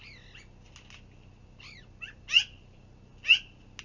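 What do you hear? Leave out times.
Birds calling in a fight at a long-eared owl nest that magpies are attacking: sharp, harsh single calls that drop in pitch, scattered throughout.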